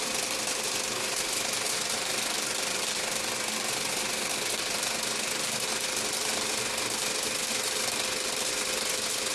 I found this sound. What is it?
Film on old projector
Recorded at the Cineteca in Madrid, Spain. Thank you!
cinema, cinematic, drama, film, movie, projector, technology